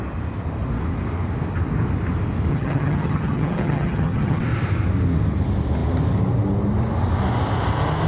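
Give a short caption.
Car and truck engines rumbling at low revs as several modified vehicles drive out slowly one after another.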